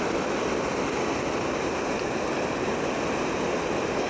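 River water rushing over rocks in a shallow riffle: a steady, even rush with no change.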